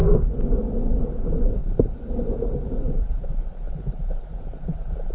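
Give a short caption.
Muffled underwater sound heard through a camera's waterproof housing.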